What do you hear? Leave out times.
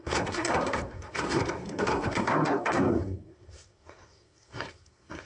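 Hand-tool work on a Belarus MTZ-52 tractor's sheet-metal hood and mesh grille: bursts of knocks, clicks and rubbing strokes with short quiet gaps between.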